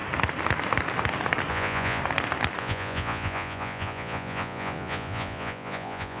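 An audience applauding, many hands clapping at once, the applause slowly thinning and fading.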